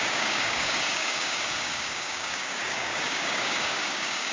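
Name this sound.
waves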